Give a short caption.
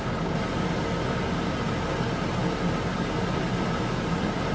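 Beef fat simmering in water in a wok to render tallow, under a steady kitchen hum and hiss.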